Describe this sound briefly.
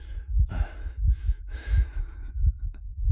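A man breathing heavily close to the microphone, with gasps and sighs.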